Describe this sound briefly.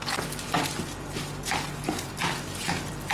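Hand kneading and mixing a wet stuffing of raw minced meat, rice, grated onion and tomato in a plastic bowl.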